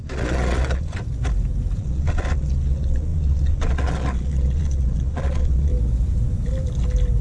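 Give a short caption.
Green engine coolant splashing into a plastic bucket as it drains in a stream from a motorcycle's cooling system, over a steady low rumble.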